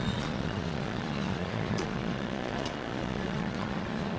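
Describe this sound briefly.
Steady low rumble of an idling vehicle engine, with a few brief high squeaks.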